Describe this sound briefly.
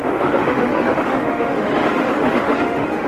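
Steam-hauled train running past.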